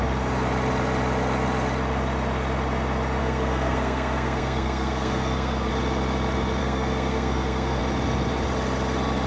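Massey Ferguson compact tractor's engine running steadily at constant speed while it powers the rear backhoe digging into turf and soil.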